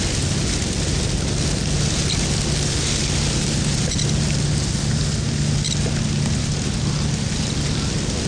Lithuania, Utena, last years's reed in water - last years's reed in water
sounds in the grass, near water
1 May